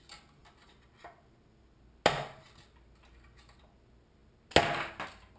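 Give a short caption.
A hammer striking a flathead screwdriver set against the governor gear's lock ring inside a Honda-clone engine's crankcase.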